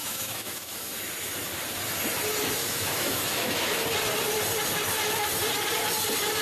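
Freight train of covered grain hopper cars rolling past close by: steel wheels rumbling and clacking over the rail joints. About two and a half seconds in, a steady high wheel squeal sets in and the sound grows louder.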